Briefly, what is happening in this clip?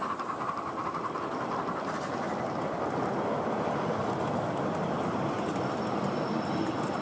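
A 10¼-inch gauge 4-8-4 miniature steam locomotive hauling a short set of passenger coaches approaches, passes close by and draws away.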